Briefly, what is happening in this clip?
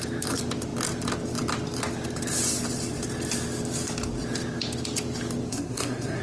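Origami paper being handled and creased while the turtle's shell is rounded.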